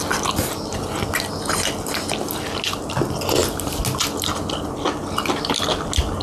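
People chewing and biting food at close range, with irregular sharp crunches, among them fresh herb sprigs bitten off raw.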